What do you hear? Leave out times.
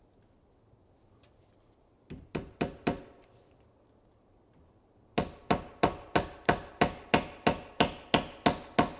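Hammer driving nails into a log cabin's wooden roof: four quick blows, a pause.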